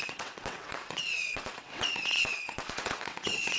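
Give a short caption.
Fireworks going off.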